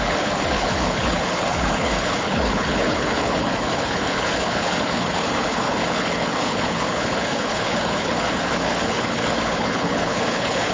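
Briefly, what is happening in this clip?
A Willibald EP 5500 mobile shredder with a 520-horsepower engine, running steadily under load as it grinds a heap of branches into wood chips.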